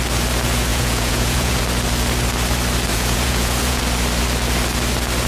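Steady hiss with a low electrical hum underneath, the background noise of an old film soundtrack; no other sound.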